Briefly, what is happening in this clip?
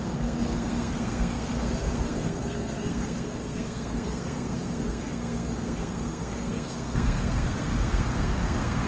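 Outdoor field ambience: a steady noisy background with a faint low hum, which shifts abruptly between clips.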